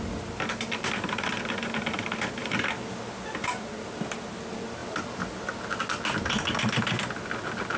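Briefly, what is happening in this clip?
Small screws being worked out of a robot vacuum's plastic chassis with a precision screwdriver: irregular sharp clicks and short scratchy rattles, in three bunches with quieter gaps between.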